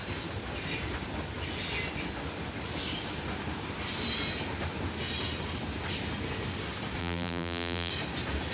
Train passing through Bluffton, IN 46714, USA
Indiana, USA